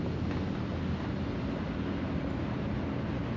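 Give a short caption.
Steady background road traffic, a continuous even rush.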